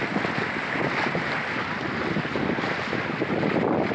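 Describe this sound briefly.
Wind buffeting the microphone over the rush and splash of sea water.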